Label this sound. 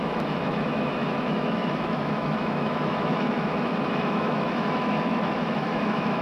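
machinery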